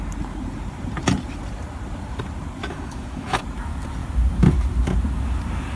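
Handling noise from a phone held close to a plastic bucket: a low rumble with a few light clicks and knocks, the strongest about four and a half seconds in.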